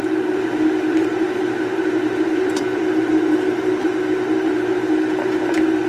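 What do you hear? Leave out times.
A steady hum runs under faint scratching and ticking as a small screwdriver tip scrapes the solder pads of a circuit board.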